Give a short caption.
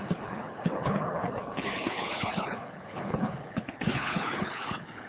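Scattered gunfire: many sharp, irregular shots.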